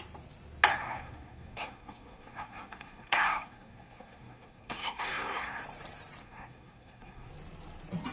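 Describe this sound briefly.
Ladle stirring a thick brinjal curry in a nonstick kadai: about a dozen irregular scraping strokes against the pan.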